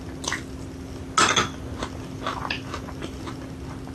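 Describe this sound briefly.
Close-mic chewing of kwek kwek, battered deep-fried quail eggs.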